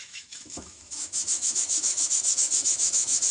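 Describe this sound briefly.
A waterstone rubbed rapidly back and forth on sandpaper to flatten it, a steady gritty rasp. This lapping is how a stone that has worn out of flat is trued.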